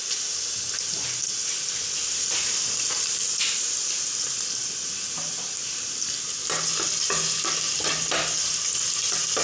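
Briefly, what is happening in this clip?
Chopped garlic sizzling in hot oil in a metal pot, a steady hiss, while a ladle stirs it.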